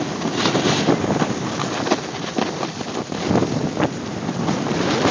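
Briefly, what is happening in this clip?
Wind rushing over the microphone during a fast snowboard descent, with the board's edge scraping across groomed snow in repeated swells on the turns.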